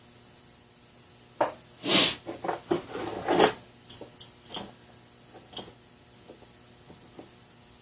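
Small metal hand tools being picked up and moved about on a workbench mat. About one and a half seconds in there is a quick cluster of clinks with a short scrape, then a few scattered light clicks.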